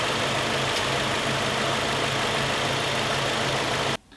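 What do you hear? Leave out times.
Nissan Primera P12 engine idling steadily, heard from the open engine bay with the car in Park.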